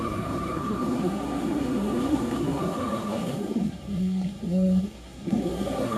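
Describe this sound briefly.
Stepper motors of a V1 Engineering DIY CNC driving the gantry on a fast traverse.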